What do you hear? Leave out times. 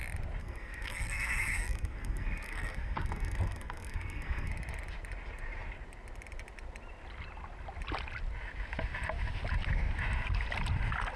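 Wind rumbling on the microphone.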